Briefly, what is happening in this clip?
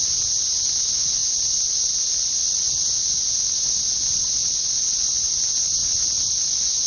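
Chorus of Magicicada cassini periodical cicadas (Brood IV), a steady high-pitched buzzing drone from many males calling together, holding at an even level without a break.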